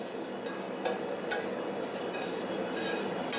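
Silicone spatula scraping cooked spinach out of a stainless steel pot, faint, with a few light clicks against the metal.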